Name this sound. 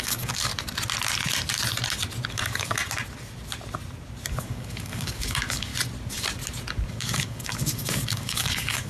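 paper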